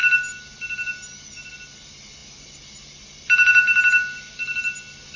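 iPhone alarm ringing: a quick run of high beeps lasting under a second, then fainter, fading beeps. The pattern starts again about three and a half seconds in.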